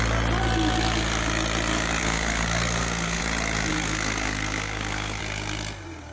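An engine running loud and steady, dropping away sharply about five and a half seconds in.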